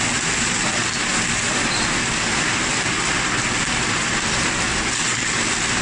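Cooked rice sizzling steadily in hot oil in a stainless steel pan. A metal spoon begins stirring and scraping the pan near the end, with a few light clicks.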